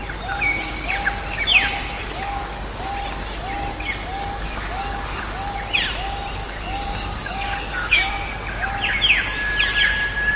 Jerusalem National Park, Northern Rivers, Australia, Dawn Chorus: whip birds
A recording of whip birds as the sun rises through the dense foliage of Jerusalem National Park